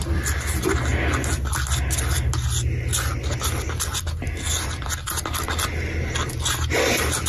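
Scraping and scratching of a stirring utensil against the inside of a plastic cup as thick, still-lumpy mica pigment powder and polyurethane are stirred together, with a few light clicks and a louder scrape near the end.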